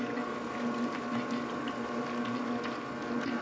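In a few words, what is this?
stand mixer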